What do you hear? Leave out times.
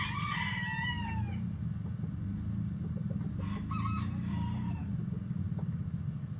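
Chickens calling.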